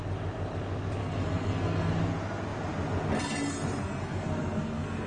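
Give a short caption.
Class 60 diesel-electric locomotive 60040 moving slowly past at close range.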